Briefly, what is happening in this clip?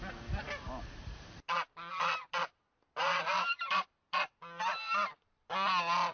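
Domestic geese honking. First several call over one another against background noise.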